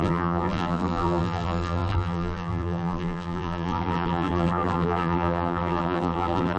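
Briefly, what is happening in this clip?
Underwater sound of scuba diving: a muffled, gurgling rumble of regulator bubbles and water noise against the camera housing, swelling and fading with the divers' breaths.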